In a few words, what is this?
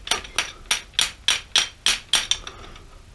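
hammer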